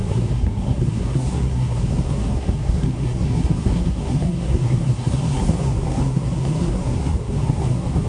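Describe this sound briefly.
A car driving on city roads: a steady low rumble of tyres and engine, with a few faint knocks from the road surface.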